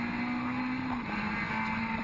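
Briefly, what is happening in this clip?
In-cabin sound of a Peugeot 306 Group A rally car driven flat out on a special stage: the engine's pitch climbs and drops again and again as it is worked through the gears and braked for corners, over a loud, constant rush of road and mechanical noise.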